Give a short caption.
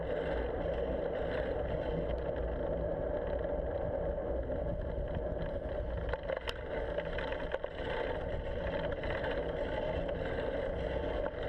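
Steady rumbling ride noise from the handlebars while riding along a snowy, slushy road: tyre noise, wind and rattle, with no rise or fall in pitch.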